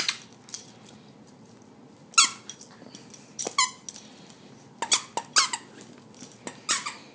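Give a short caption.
A pink plush squeaky toy squeaking over and over as a chihuahua bites and chews it.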